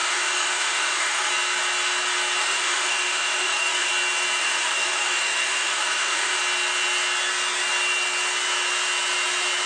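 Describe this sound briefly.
Proxxon MF 70 mini milling machine running under CNC control, its small end mill cutting into an aluminium plate: a steady whine from the spindle over a continuous cutting hiss, unchanged throughout.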